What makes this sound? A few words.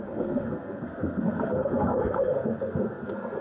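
scuba bubbles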